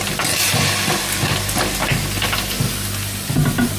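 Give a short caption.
Battered chicken pieces deep-frying in hot oil, a sizzling hiss with scattered crackles and pops.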